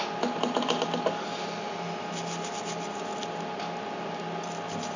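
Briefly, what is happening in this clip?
Cleaning a Samsung Galaxy S4 logic board after soldering.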